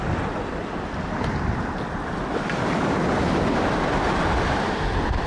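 Ocean surf washing onto the beach, swelling to a peak about three and a half seconds in, with wind rumbling on the microphone and a few faint ticks.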